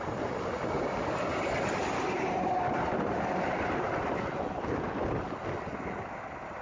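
Semi-truck with a loaded flatbed trailer driving past at highway speed: the rush of tyres and engine builds to a peak about two seconds in, then fades as the truck goes away.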